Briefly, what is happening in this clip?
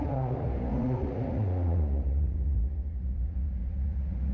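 2021 Mazda 3 Turbo's 2.5-litre turbocharged four-cylinder, heard through a CorkSport cat-back exhaust with a Vibrant resonator, driving under load.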